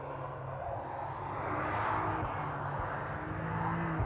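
BMW M3's twin-turbo straight-six engine running at high revs on a race track: a steady engine note with a few short breaks, and a rush of noise that swells about halfway through as the car goes by.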